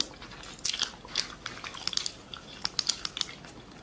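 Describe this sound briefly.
Fast typing on a laptop keyboard: rapid clusters of light key clicks with short pauses between the bursts.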